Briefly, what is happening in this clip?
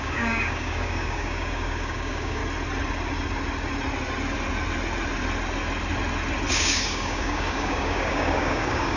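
Diesel engine of an Iveco side-loader garbage truck running steadily at idle.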